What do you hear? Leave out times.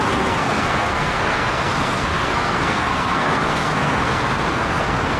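Steady, loud rushing noise of jet airliner engines.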